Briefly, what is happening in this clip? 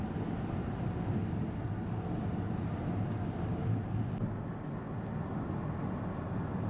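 Steady road noise inside a car driving on a highway, the tyre and engine rumble heard through the cabin.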